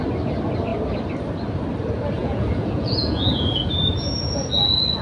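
A bird singing: a run of clear, high whistled notes at differing pitches, some sliding downward, starting a little past halfway through, over steady low background noise.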